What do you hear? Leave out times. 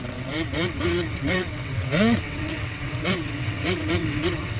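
KTM SX 105 two-stroke dirt bike engine revving up and down as it is ridden hard around a motocross track.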